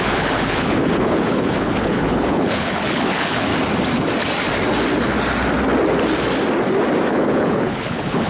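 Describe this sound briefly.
Wind buffeting the microphone and water rushing and splashing past the hull of a boat under way at speed over choppy open sea, a steady loud rush that swells and dips in gusts.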